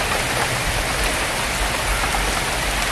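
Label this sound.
rain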